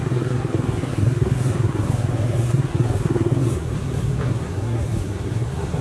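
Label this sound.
vehicle engine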